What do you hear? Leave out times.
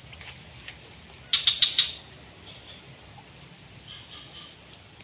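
Steady high-pitched drone of insects in dense vegetation.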